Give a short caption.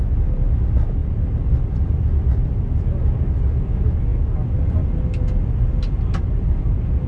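Airbus A320 flight-deck noise as the airliner rolls along the ground just after landing: a steady low rumble of the engines and airframe, with a few light clicks.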